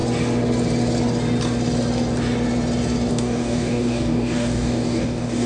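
A steady low hum with a few faint light clicks over it.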